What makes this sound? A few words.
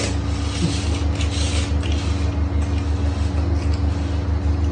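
hum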